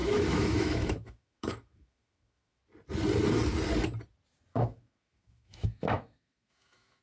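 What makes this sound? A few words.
chainsaw file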